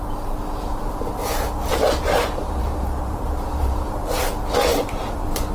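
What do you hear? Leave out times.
Black marker pen scratching short lines onto a paper template.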